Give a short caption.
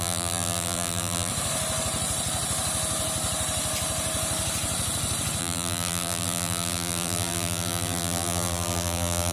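Engine of a walk-behind two-wheel tractor with a slasher mower attachment, running steadily as the machine cuts through undergrowth, its pitch wavering slightly.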